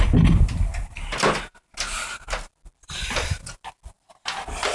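Handling noise while an electrical plug is pushed into an outlet: a sudden loud thump at the start, then scattered scrapes, rustles and small knocks.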